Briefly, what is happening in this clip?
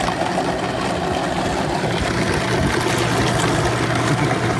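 A machine running steadily.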